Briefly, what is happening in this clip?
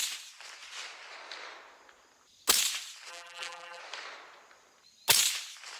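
A PSA 7.5-inch AR pistol in .300 Blackout firing about a dozen single shots.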